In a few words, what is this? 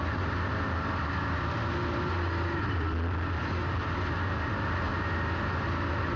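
race car engine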